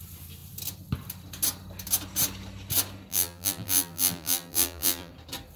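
Ratchet wrench with an 8 mm socket backing out the sheet-metal bolts on a heat pump's access panel: a run of quick ratcheting strokes, about three to four a second, through the second half. A steady low hum runs underneath in the first half.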